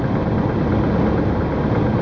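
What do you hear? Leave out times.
Light aircraft's piston engine and propeller running steadily, heard from inside the cabin during a touch-and-go on snow.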